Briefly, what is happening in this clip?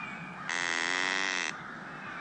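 Animal calls in the woods.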